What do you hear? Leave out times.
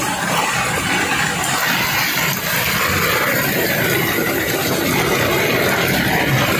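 Rain squall at sea.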